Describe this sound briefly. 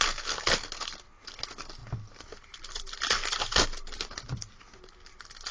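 2019-20 Panini Prizm cello pack wrappers being torn open and crinkled by hand: an irregular run of rips and plastic rustles.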